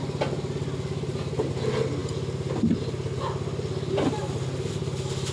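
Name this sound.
engine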